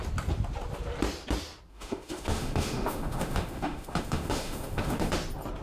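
Boxing gloves punching a heavy punching bag: a string of sharp thuds in quick combinations of two or three, with a brief pause about one and a half seconds in.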